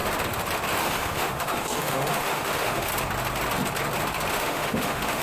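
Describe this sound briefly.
Steady background hiss with a few brief knocks and a sharp click of tableware, from eating grilled fish by hand off a plate.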